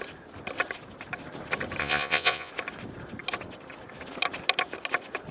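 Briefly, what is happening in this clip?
Mountain bike riding over a rutted grassy dirt cart track: steady tyre and wind noise with many irregular rattles and clicks as the bike jolts over the bumps.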